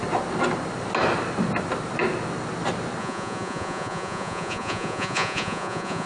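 Light, scattered clicks and taps of wires and small parts being handled inside an air handler's sheet-metal control compartment, the sharpest one about half a second in and a few fainter ones spread out after.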